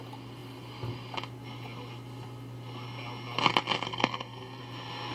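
Silvertone solid-state clock radio's speaker while the dial is tuned across the AM band, with a steady low hum underneath. About three and a half seconds in, a burst of crackling static comes in between stations.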